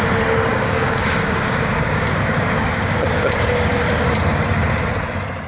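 Steady outdoor rumble of vehicle traffic and engines across a large open parking lot, with a few faint ticks, fading out near the end.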